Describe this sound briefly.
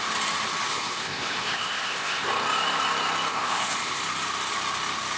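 Cordless angle grinder cutting steel.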